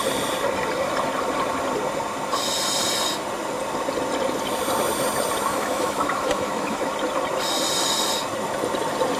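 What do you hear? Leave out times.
Scuba diver breathing through a regulator underwater.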